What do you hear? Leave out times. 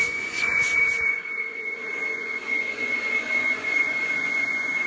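1997 Kirby G5 upright vacuum with a metal fan, running in blower mode: a steady rush of air with a high, even whine.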